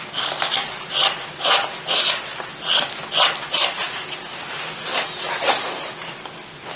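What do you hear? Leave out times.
Yakut knife blade shaving green birch.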